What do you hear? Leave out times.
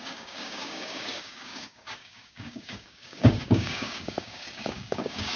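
Self-adhesive foil-faced neoprene foam sound insulation being pressed and smoothed down by hand, its paper backing rustling and crinkling as it is peeled away.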